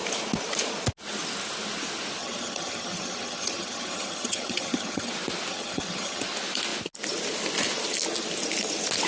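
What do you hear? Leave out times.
Insects droning in a faint, steady high thin tone outdoors.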